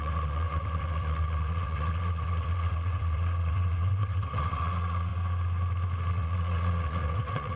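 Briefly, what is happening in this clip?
Kawasaki ZRX1200's inline-four engine running at low revs, heard from on board the motorcycle while riding. The engine note shifts up and down several times as the throttle opens and closes.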